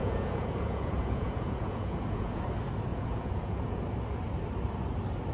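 Beijing subway train running underground, heard from inside the carriage: a steady rumble of wheels on the rails.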